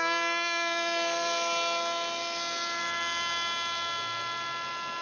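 Electric motor and propeller of an RC Superman flying model whining steadily in flight, the pitch dipping slightly near the start and the sound fading over the first couple of seconds as it flies away.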